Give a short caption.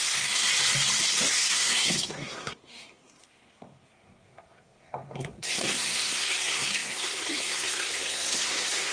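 Water running from a bathroom faucet into the sink basin while mouth and teeth are rinsed.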